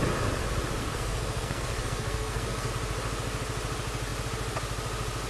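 Motorcycle engine idling steadily with an even, low pulse.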